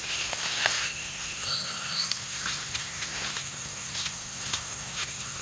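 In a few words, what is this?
insects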